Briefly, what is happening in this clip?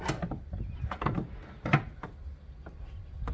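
Plastic cold-air-intake airbox knocking and scraping against the engine bay as it is pushed and wiggled into place: a string of irregular clunks and rubs.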